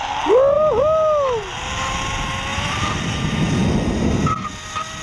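Zip-line trolley pulleys running along a steel cable with a steady whine, under wind rushing past the GoPro's microphone. About half a second in there is a brief two-part whoop that rises and falls.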